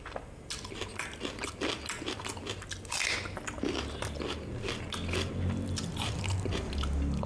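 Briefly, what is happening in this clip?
Close-miked eating: chewing and wet lip smacks as rice and mutton curry are eaten by hand.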